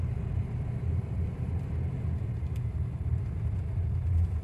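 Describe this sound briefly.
Car driving slowly, heard from inside.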